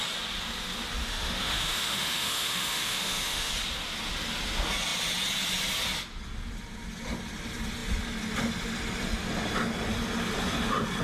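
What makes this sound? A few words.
steam locomotive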